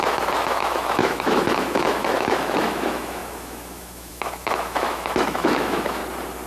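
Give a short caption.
Firecrackers going off in several rapid crackling bursts of sharp pops, with short quieter gaps between them.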